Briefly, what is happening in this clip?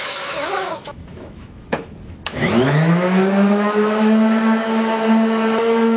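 A circular saw finishing a cut through plywood.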